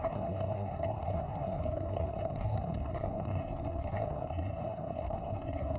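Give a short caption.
A bicycle rolling along asphalt, heard through a camera microphone with wind rushing over it. There is a low rumble and a constant mid-pitched hum that holds steady throughout.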